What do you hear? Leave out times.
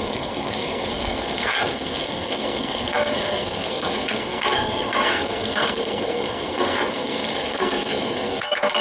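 Food sizzling in oil on a Blackstone flat-top steel griddle, with vegetable hash, bacon and sausage frying, while a metal spatula scrapes and taps on the cooktop as the hash and eggs are turned.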